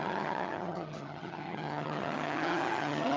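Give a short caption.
Two drift cars sliding in tandem, engines revving up and down again and again with tyres squealing and skidding as they hold the slide.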